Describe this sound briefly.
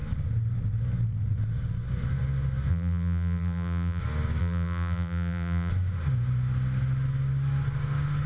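Trabant rally car's two-stroke engine driven hard at speed, picked up by a camera on the bonnet.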